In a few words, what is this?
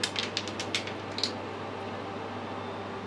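metal lathe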